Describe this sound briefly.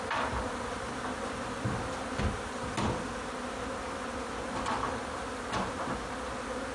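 A honey bee swarm buzzing steadily, the dense hum of many bees flying around their cluster.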